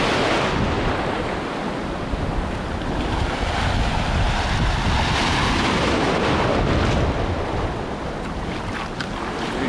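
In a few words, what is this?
ocean waves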